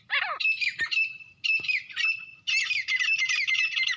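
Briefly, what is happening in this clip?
Grey francolins calling.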